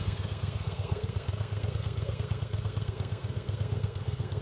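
Single-deck bus diesel engine running at low revs with a steady, pulsing low rumble as the bus moves slowly.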